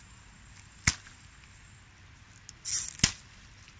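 Two short sharp snaps as green pea pods are pulled off the vine, about a second in and again after about three seconds, with a brief rustle of the leaves just before the second snap.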